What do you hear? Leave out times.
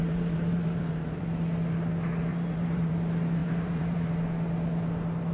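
Large diesel engine running at a steady low hum.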